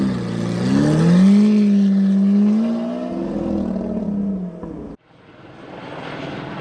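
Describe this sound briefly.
Lamborghini Aventador's naturally aspirated V12 revved over and over, its pitch climbing and falling with each blip.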